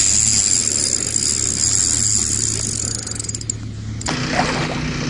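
Drag of a Daiwa spinning reel buzzing steadily as a hooked carp pulls line off the spool. It cuts off suddenly about four seconds in, giving way to outdoor wind and water noise.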